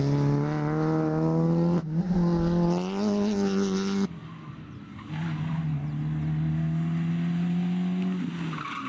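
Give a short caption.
Peugeot 206 rally car's engine revving hard, the pitch climbing and dropping again and again as it accelerates, shifts and brakes through tight corners, with tyres squealing.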